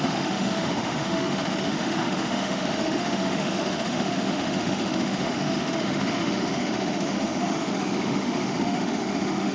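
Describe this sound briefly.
Portable crushing and screening plant running at a recycle yard: a steady diesel drone and machinery rumble, with crushed rubble pouring off a stacker conveyor.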